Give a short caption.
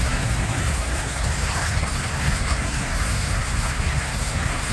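Water from a small rock waterfall splashing and trickling steadily into a backyard koi pond.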